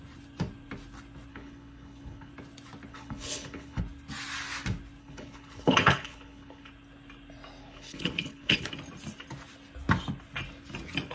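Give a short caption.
Hands kneading a ball of dough on a wooden cutting board.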